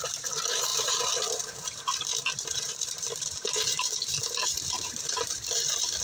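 Chopped onion going into hot oil in a clay cooking pot and sizzling steadily, with a metal spoon clicking against the pot and plate now and then.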